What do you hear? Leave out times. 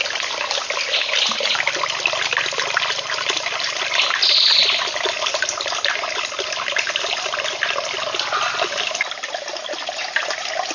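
Water steadily trickling and splashing from a small garden waterfall and wooden water wheel into a shallow concrete pond.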